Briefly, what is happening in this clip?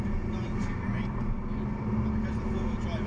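Steady engine and road drone heard inside the cabin of a modified Skoda Octavia vRS Mk1 with a hybrid turbo, cruising at an even pace with no hard acceleration.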